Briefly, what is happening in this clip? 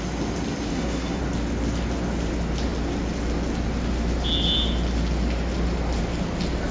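Steady hum and rushing noise of an EMU3000 electric trainset standing at the platform with its doors open, with rain falling.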